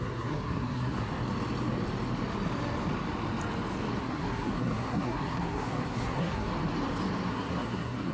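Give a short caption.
A diesel train's engine running at the station.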